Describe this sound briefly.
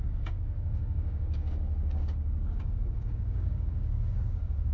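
Steady low drone of an ocean-going tugboat's diesel engines, heard from inside the boat's accommodation, with scattered sharp clicks and knocks throughout.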